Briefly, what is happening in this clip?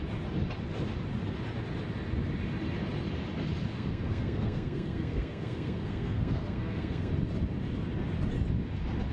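A loaded freight train of covered hopper cars rolling past at low speed, its steel wheels rumbling and clacking steadily over the rail joints.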